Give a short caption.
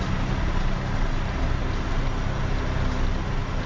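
Peterbilt semi truck's diesel engine pulling steadily under load up a steep grade, heard from inside the cab, with steady road noise.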